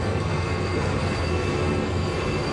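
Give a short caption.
Fokker 50's twin turboprop engines and propellers running at low taxi power, a steady drone with several held tones, heard from inside the cockpit as the airliner taxis back along the runway after landing.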